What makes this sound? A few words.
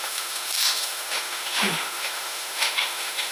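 shrimp peeling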